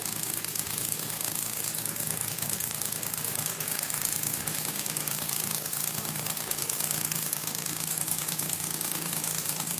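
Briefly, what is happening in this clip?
Kolm 150cc inline three-cylinder model aircraft engine running steadily on its first run, turning the propeller of a large RC P-51 Mustang.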